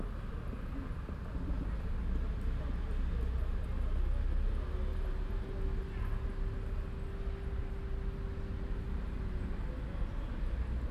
Sitting on a bench in the early afternoon. General atmosphere of the place.
Projekt - Klangpromenade Essen - topographic field recordings and social ambiences